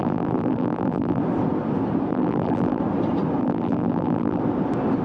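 Steady cabin drone of an Airbus A321-211 in cruise flight: engine and airflow noise heard from inside the passenger cabin, even and unchanging.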